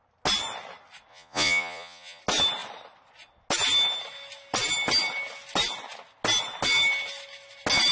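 About ten handgun shots, roughly one a second, each bullet hitting an AR500 steel gong target with a sharp clang followed by a ringing tone that fades before the next hit.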